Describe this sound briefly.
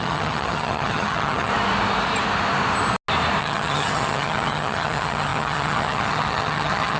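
Steady city road traffic: cars and buses driving past with engines running.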